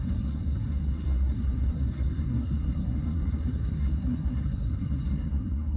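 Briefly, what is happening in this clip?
Airliner cabin noise as the jet taxis after landing: a steady low rumble.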